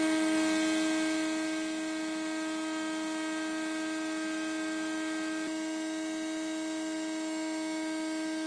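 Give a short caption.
An electric power tool's motor switches on, rises quickly in pitch to a steady whine, runs at constant speed.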